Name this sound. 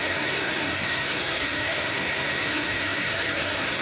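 vacuum cleaner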